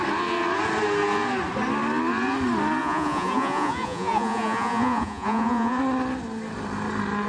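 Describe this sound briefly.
Piaggio Ape three-wheeler racing off-road, its small engine revving up and down over and over as it is driven through the turns.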